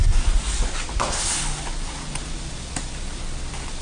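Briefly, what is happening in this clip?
Thick paper pages of a colouring book being handled and turned.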